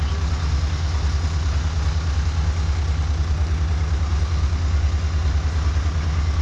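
Diesel locomotive engine rumbling as it approaches, a deep, evenly pulsing throb that slowly grows louder.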